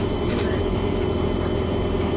London Borough of Southwark, Greater London, UK - Creaky train between Waterloo East and London Bridge
This is the lovely creaky sound of the train passing between Waterloo East and London Bridge station. If I remember correctly, I made the recording on 17th April, 2011, after going with my friend Kate to the London Marathon to watch her partner running in the race.